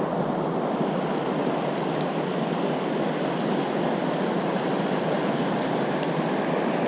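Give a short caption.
Gallatin River rapids rushing over rocks: a steady, close wash of whitewater noise.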